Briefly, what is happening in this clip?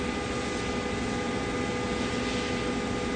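Omax 60120 CNC waterjet cutter: its high-pressure pump and drives hum steadily, with several steady tones.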